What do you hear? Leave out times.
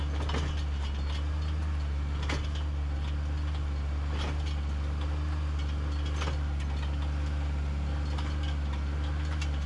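A utility vehicle's engine running steadily.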